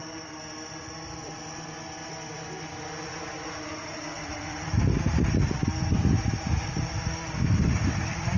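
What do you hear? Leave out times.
Blade 350QX quadcopter's four brushless motors and propellers buzzing steadily as it hovers, the pitch bending briefly as the motors correct its erratic drift.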